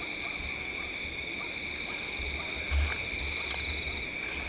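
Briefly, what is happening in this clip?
Night chorus of frogs and insects: a steady high trilling on two pitches.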